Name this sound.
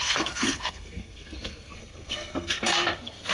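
spoon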